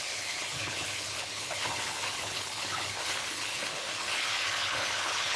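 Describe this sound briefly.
Cubes of raw beef sizzling in hot oil in a frying pan.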